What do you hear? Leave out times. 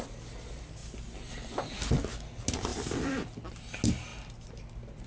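A steady low hum.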